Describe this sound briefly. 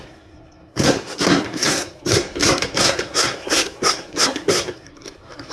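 Wet fabric vacuum-cleaner dust bag being scrubbed with a dish brush and rubbed by hand in a stainless steel sink, in runs of quick strokes with short pauses.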